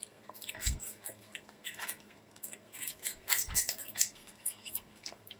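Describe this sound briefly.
Close-miked chewing of noodles, with many small wet mouth clicks and smacks.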